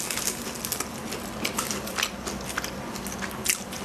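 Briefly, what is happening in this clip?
Crisp, flaky pastry crust crackling and crunching as it is torn apart by hand and chewed close to the microphone, a dense run of short crackles.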